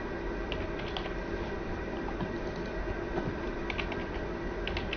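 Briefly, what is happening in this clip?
Computer keyboard typing, faint, in short bursts of keystrokes with pauses between them.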